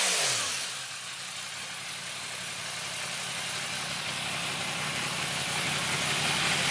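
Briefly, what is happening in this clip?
Yamaha R1M's crossplane inline-four engine idling steadily.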